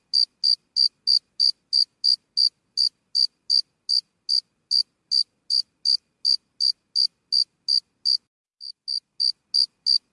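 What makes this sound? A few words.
insect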